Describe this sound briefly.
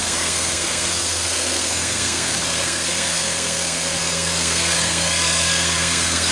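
Washworld Razor touchless car wash spraying a vehicle.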